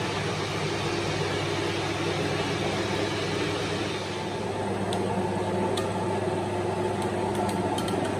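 Marble-cutting machinery running with a steady mechanical hum over a constant low drone, and a few faint ticks in the last few seconds.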